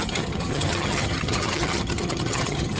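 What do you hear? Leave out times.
Plastic bags of frozen king crab legs crinkling and crackling as they are rummaged through and shifted in a freezer case.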